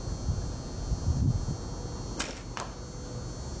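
A handmade hickory-and-bamboo laminated bow shooting a bamboo arrow: a sharp snap as the string is released about two and a half seconds in, then a second sharp crack a fraction of a second later as the arrow strikes the target.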